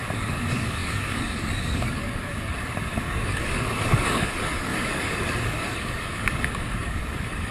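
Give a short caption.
Surf washing against shore rocks and wind buffeting the microphone, a steady rushing noise with a few faint clicks.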